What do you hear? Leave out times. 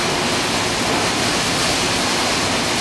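Corn flakes production line machinery running with a steady, loud rushing noise.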